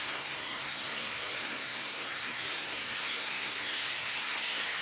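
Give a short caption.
An N-scale model train (Micro Ace JR Shikoku 8000 series renewal set) running on plastic viaduct track makes a steady hiss.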